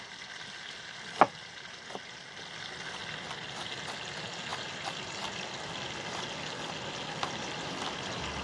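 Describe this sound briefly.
Knife chopping garlic cloves on a plastic cutting board.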